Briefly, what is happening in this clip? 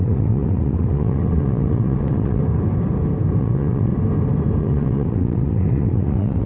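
Steady cabin noise of a jet airliner in flight: an even, deep rush of engines and airflow heard from a window seat.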